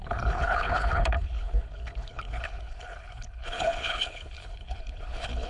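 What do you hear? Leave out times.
Muffled water noise heard through an underwater camera as a spearfisher moves among river rocks.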